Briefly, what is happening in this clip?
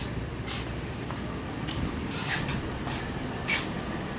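Footsteps on a concrete workshop floor.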